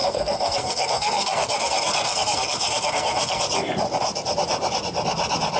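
Graphite pencil held flat in a side grip, shading on paper: faint, fast back-and-forth scratchy strokes, several a second, starting a moment in and growing softer in the second half.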